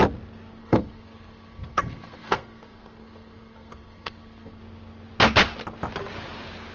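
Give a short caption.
Irregular sharp knocks and clacks of wooden balusters being set against the rail and template board and tacked in place, some singly and some in quick pairs or clusters. A steady low hum runs underneath.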